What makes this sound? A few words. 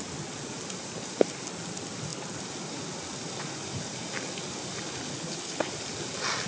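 rain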